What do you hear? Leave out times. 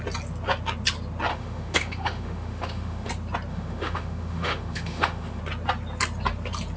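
Close-miked eating of spicy chicken feet: wet lip smacks, sucking and chewing as a string of short clicks.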